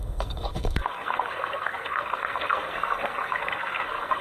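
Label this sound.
water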